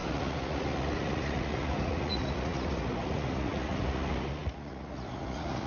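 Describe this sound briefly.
City bus engines and street traffic running steadily, with road noise.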